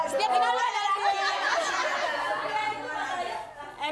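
Several women talking over one another at once, lively overlapping chatter with no single voice standing out; it fades somewhat near the end.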